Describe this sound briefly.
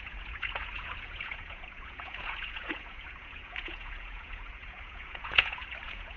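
Shallow stream trickling steadily.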